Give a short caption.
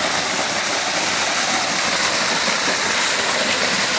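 Waterfall pouring down a rock face and splashing into a shallow pool: a steady rush of falling water.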